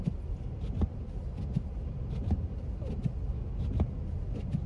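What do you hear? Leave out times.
Car driving on a snow- and slush-covered road, heard from inside the cabin.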